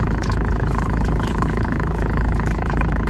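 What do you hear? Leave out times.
Steady hum of a car idling, heard from inside the cabin, with chewing and mouth noises coming and going over it.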